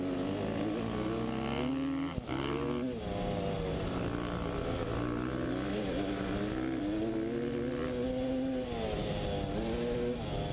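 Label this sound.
motorcycle engine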